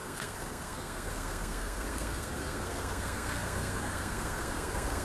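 Steady background noise with a low hum underneath and a few faint clicks.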